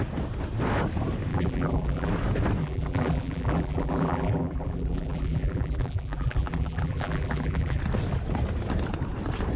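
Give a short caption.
Mountain bike ridden fast down a rough downhill race trail, heard from a helmet camera: constant wind buffeting on the microphone with tyre noise on dirt and frequent sharp rattles and knocks from the bike over rocks and roots.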